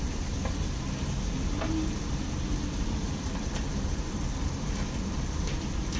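Cashew nuts dropped by hand into a frying pan of thick bread halwa: a few faint, scattered ticks, over a steady low rumble.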